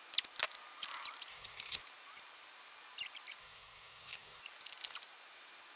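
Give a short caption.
Scattered sharp clicks and light taps from hand work in the shop.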